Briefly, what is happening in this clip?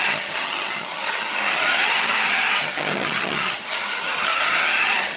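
Radio-controlled Porsche 918 Spyder toy car driving on a hardwood floor: its small electric drive motor and gears whir steadily, swelling and easing a few times as it speeds up and turns.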